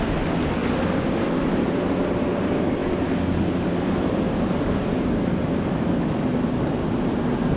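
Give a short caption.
Steady rush of wind and breaking surf.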